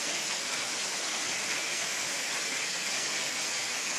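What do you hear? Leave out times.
Heavy hailstorm: hail and rain pouring down in a dense, steady rush of noise.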